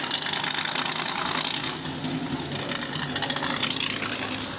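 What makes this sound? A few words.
car engine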